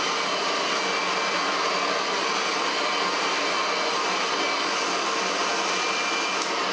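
Kirby Sentria upright vacuum cleaner running steadily with its Tech-Drive self-propulsion engaged. About six seconds in it is switched off with a click and the motor winds down with a falling whine.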